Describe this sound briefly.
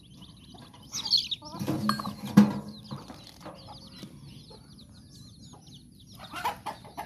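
Chicks peeping in many short, falling chirps, with chickens clucking around them. Now and then louder knocks and clatter from the metal sprayer parts being taken apart.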